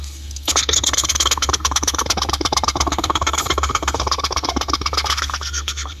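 Rapid, scratchy scrubbing of a toothbrush, starting just under a second in and stopping near the end.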